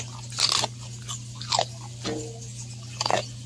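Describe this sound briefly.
A dog crunching and chewing a hard, frosted dog cookie.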